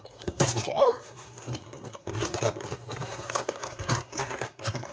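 Cardboard flaps of a small Littlest Pet Shop blind box being pried and pulled open by hand: irregular scraping, crinkling and clicking of the card, with a brief pitched sound about a second in.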